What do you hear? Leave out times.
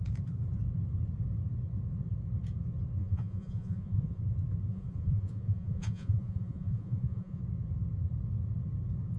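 Steady low rumble of room background noise.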